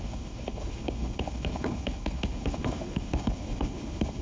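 Stylus tip tapping and clicking on a tablet screen while writing by hand: a quick, irregular run of light clicks, several a second.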